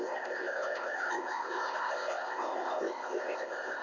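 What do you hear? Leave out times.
A man laughing hard, heard through a television's speaker and recorded off the screen by a phone, so it sounds thin.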